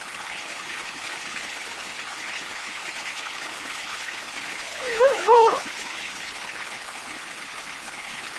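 Fountain water splashing steadily into a shallow pool. About five seconds in there is a brief two-part call whose pitch wavers up and down.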